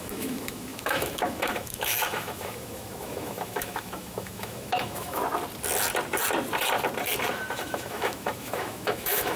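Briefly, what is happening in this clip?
Light, irregular metal clicks and clinks of bolts and hand tools being handled while bolts for the ABS module brackets are fitted and threaded in by hand.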